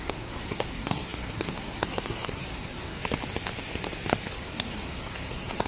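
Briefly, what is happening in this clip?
Steady heavy rain falling, with many sharp ticks of drops landing close by.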